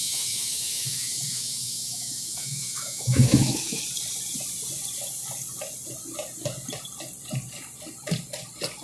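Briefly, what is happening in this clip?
Baking soda and vinegar fizzing inside a one-gallon plastic water bottle.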